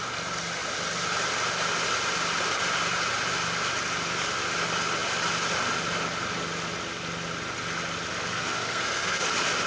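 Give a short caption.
Small ocean waves surging over shoreline rocks and draining back.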